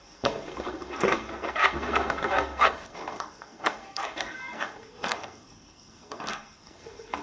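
Irregular clicks, taps and rattles of bolts being undone and a scooter's clear plastic windscreen being handled and lifted off its mounting arms, with a few brief squeaks.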